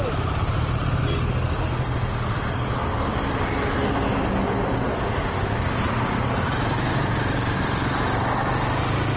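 Royal Enfield Himalayan 450's single-cylinder engine running steadily while the motorcycle is ridden along, a constant low rumble with no gear changes or revving.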